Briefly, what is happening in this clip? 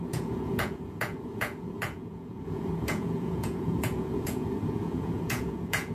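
Hand hammer striking thin hot steel on a bench vise's anvil face, in runs of quick blows with short pauses, drawing the metal out to a point. Under it runs the steady rushing of the lit gas forge burner.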